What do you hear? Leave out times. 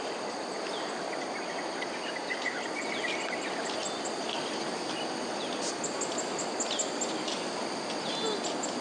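Outdoor ambience.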